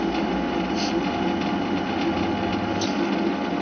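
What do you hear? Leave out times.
A steady, even droning hum made of several held tones, like a running motor.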